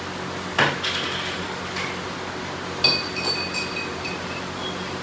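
Tableware sounds at a dinner table: a single knock about a second in, then a few light clinks of dishes and utensils, some with a brief ringing tone, around three to four seconds in, over a steady low hum.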